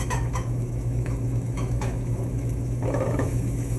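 Sliced mild Italian sausage sizzling in hot olive oil with garlic in a sauté pan, with a few sharp metal clicks in the first two seconds and a brief rush as the pan is tossed about three seconds in. A steady low hum runs underneath.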